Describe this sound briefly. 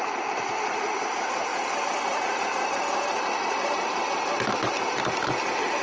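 Tracked RC semi truck driving, with the steady whine of its four brushed electric motors and two transmissions.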